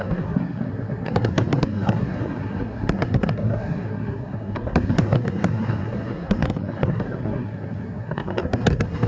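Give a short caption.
A fireworks display going off without pause: dense sharp cracks and crackling over a steady low rumble of bursts.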